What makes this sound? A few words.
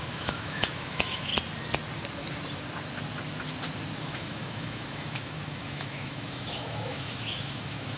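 rooster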